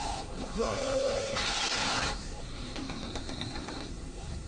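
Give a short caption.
MAX CPM-200 label printer running its cutting pass.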